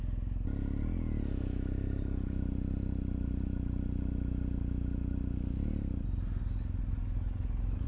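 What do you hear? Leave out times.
BMW R1250 GS boxer-twin engine running at low speed.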